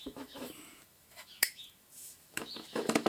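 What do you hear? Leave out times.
Hands handling wires and a plastic snap-on wire-tap connector: rustling and scattered clicks.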